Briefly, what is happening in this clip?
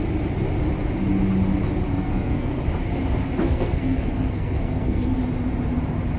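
Class 317 electric multiple unit under way, heard from inside the carriage: a steady rumble of wheels on the track with a low hum.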